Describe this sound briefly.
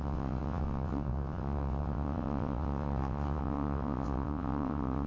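A V8 sports car engine driven hard on a race circuit, its pitch repeatedly climbing and dropping as it works up and down the rev range, over a constant low road and wind rumble.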